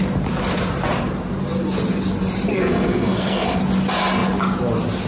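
Baby African elephant's trunk snuffling right at the microphone, with rustling in the straw bedding. The loudest moment is a breathy puff about four seconds in, over a steady low hum.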